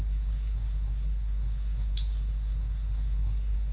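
Steady low electrical hum on the recording, with one short faint click about two seconds in.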